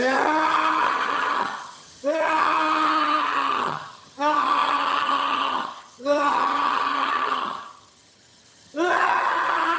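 A person's voice giving five long monster screams, each sliding up in pitch at its start and then held for about a second and a half.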